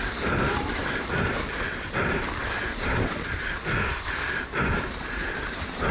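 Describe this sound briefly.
Mountain bike running over rough, wet trail.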